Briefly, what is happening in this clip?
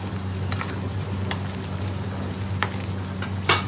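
A long metal spoon stirring a pan of bubbling lentil dal on a high flame: a steady simmering hiss with scattered clinks of the spoon against the steel pan.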